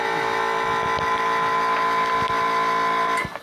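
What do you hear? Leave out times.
Airbrush compressor running with a steady motor hum.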